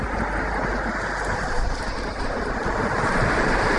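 Gusty wind buffeting the microphone, a steady low rumble with a rushing noise that swells and falls, strongest about two seconds in.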